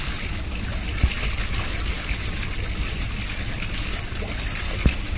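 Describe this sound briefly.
Steady rushing and splashing of water stirred up by a large tanker barge moving past close by in a narrow canal. Under it runs a low rumble, over it a steady high hiss, and a few sharp clicks come through.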